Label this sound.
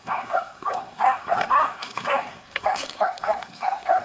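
beagle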